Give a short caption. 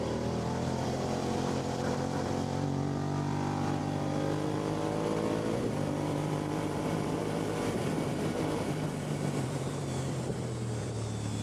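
Motorcycle engine at full lap pace: the pitch climbs under acceleration, steps down at gear changes and falls when slowing for corners, several times over, with steady wind noise rushing over the microphone.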